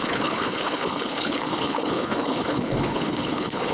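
Bicycle rolling over a rough dirt track: a steady crackle of tyres on grit, with a dull knock and a few sharp rattling clicks near the end.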